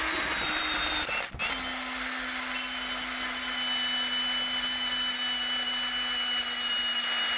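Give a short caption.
Power drill spinning a pair of chopsticks in its chuck to whip a thick instant-coffee and honey mixture in a glass bowl. The motor runs steadily, its pitch dipping and stepping lower a few times as the speed and load change.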